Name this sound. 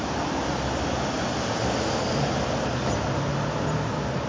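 tram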